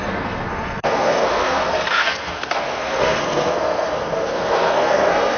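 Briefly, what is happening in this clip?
Skateboard wheels rolling on concrete, with a few sharp clacks of the board.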